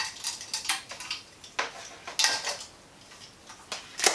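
Ring light tripod stand and its fittings clinking and rattling as they are handled and twisted together during assembly: a string of short, sharp clicks and knocks, with two longer clattery bursts.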